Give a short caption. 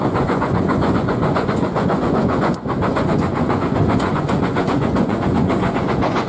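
Steam-hauled passenger train running at speed, heard from an open carriage window: a steady rumble and clatter of the coach wheels on the track, with air rushing past.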